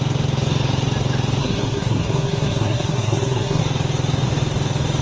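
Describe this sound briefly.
Steady drone of a moving vehicle's engine and road noise, heard from on board while driving.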